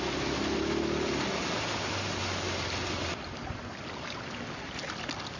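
Small outboard motor on an inflatable boat running under way, over a wash of water noise. About three and a half seconds in, the motor sound cuts out abruptly, leaving a steady hiss with scattered clicks and taps.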